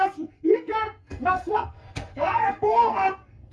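Speech only: a woman shouting in short, angry bursts.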